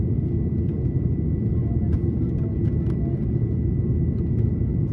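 Steady in-flight cabin noise of a jet airliner heard from a window seat: the engines and the airflow past the fuselage make a loud, even noise, with a thin steady high tone running above it.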